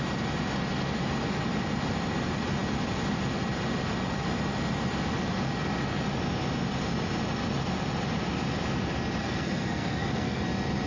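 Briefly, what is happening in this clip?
Helicopter in cruising flight heard from the cabin: a steady, loud engine-and-rotor drone with a faint steady whine on top.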